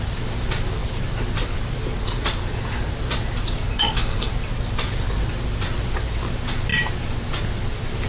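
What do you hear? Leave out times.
Metal fork and knife clinking and scraping on a ceramic plate while cutting a pancake.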